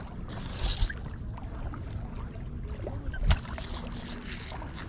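Hands picking wet seaweed and small scraps of metal off a fishing magnet: rustling, a brief hiss about a second in and one sharp click a little past halfway, over a steady wash of wind and water.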